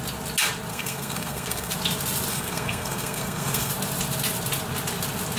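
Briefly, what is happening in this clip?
A steady sizzling hiss.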